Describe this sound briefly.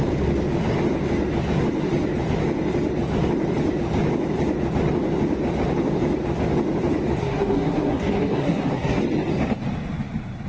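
A passenger train of stainless-steel new-generation coaches passing close by at speed, its wheels rumbling and clacking along the rails.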